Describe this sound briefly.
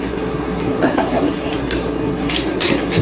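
Tortilla chips crackling and crunching as handfuls are added and packed down into the nacho stack: scattered sharp crunches.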